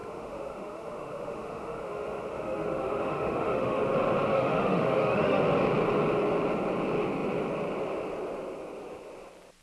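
Jet aircraft engines running as the plane passes: a rushing roar with a high whine swells to a peak about midway, then fades and cuts off just before the end.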